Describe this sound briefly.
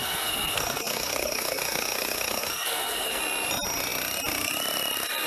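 Scattered knocks and rattles of handling.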